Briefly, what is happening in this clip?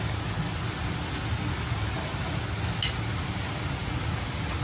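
Steady low rumble of a restaurant kitchen's running equipment, with a few sharp clinks of kitchenware.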